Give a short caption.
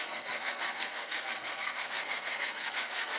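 Hand sanding block rubbing back and forth along the edge of a model aircraft's rudder piece.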